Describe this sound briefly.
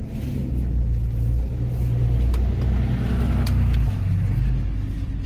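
Car engine and road rumble heard from inside the cabin while driving.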